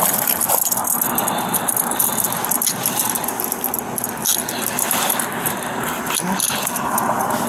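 Metal handcuffs clicking and jangling as they are fastened onto wrists held behind the back: many short, sharp clicks, over clothing rustling close to the body camera.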